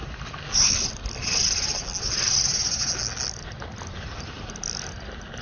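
Fishing reel clicking rapidly and high-pitched for about three seconds, starting about half a second in, with a short weaker burst near the end.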